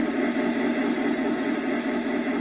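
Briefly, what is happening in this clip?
Sound system of an LGB F7 model diesel locomotive playing a steady diesel-engine idle through its small speaker.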